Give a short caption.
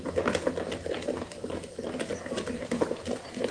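Flour being stirred by hand into carrot cake batter in a bowl: a steady run of soft, irregular wet clicks and scrapes from the utensil working the thick batter.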